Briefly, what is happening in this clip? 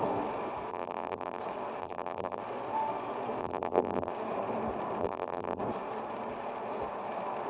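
Steady road noise inside a car driving at motorway speed in rain, tyres running on the wet road surface, with a few light ticks scattered through.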